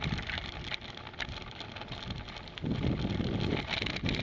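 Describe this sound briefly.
Wind buffeting the microphone of a camera on a moving mountain bike, with tyre and rattle noise from the rough lane.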